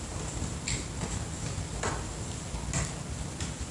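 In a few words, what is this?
footsteps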